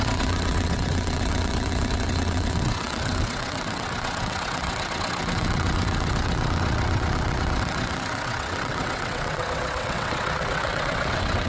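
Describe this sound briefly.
A 1985 Ford 7610's four-cylinder turbo diesel engine idling steadily.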